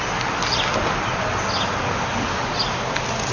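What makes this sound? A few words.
bird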